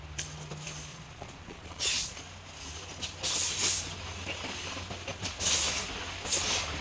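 A man slurping and sucking instant noodles eaten by hand, about four short wet slurps with mouth noises between, over a low steady hum.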